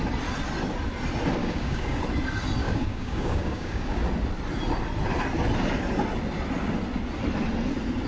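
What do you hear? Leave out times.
Double-stack intermodal container cars rolling past on the rails: a steady rumble with a clatter of wheels on the track.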